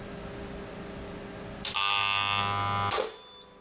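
A click as a 300 A test current (six times rated) is switched into the middle pole of an AP50 circuit breaker, then a loud electrical buzz for about a second and a quarter, cut off by a sharp click as the breaker trips. The trip comes after about 1.2 s, faster than the 1.5 to 10 s its time-current characteristic allows at six times rated current.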